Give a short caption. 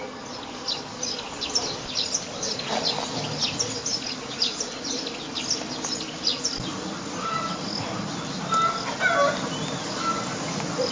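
Outdoor garden ambience: a steady quiet background with scattered short, high chirps and a few brief mid-pitched notes.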